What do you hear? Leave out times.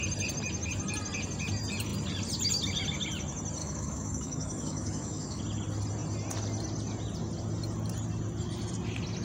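Outdoor bird calls.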